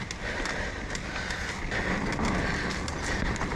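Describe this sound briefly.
Mountain bike rolling along a dirt singletrack.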